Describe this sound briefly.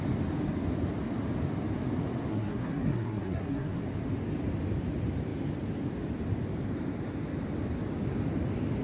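Surf from a rough, heavy sea breaking and washing up the beach, a steady rushing noise, with wind rumbling on the microphone.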